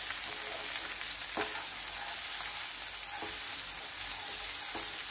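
Eggs with chopped onion and green chili sizzling in a hot oiled nonstick pan while a wooden spatula stirs and scrapes them constantly, with a short scrape or knock every second and a half or so. The steady stirring breaks the egg into scrambled crumbs instead of letting it set like an omelette.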